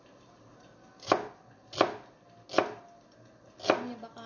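Chef's knife slicing through a red onion and striking the cutting board: four sharp chops, roughly one a second, beginning about a second in.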